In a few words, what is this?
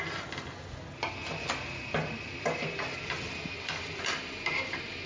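spatula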